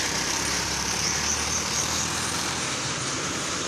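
A car driving steadily along a road: constant engine hum and tyre and road noise.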